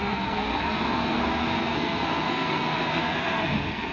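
Diesel dump truck engine running steadily while its hydraulic hoist raises the tipper bed.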